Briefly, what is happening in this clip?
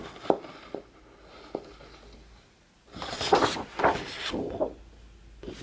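Sheets of scrapbooking paper from a paper pad rustling and flapping as they are turned over and handled, in about six separate bursts with quieter pauses between.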